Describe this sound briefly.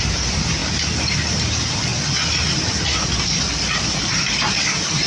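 Heavy hail and rain pouring down, a dense steady hiss dotted with many sharp ticks of hailstones striking.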